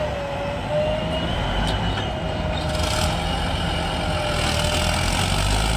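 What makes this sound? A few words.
tractor engine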